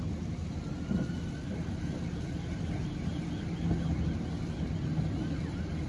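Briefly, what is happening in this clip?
Steady low rumble of a distant police RIB's engines running at speed on the river, with wind on the microphone.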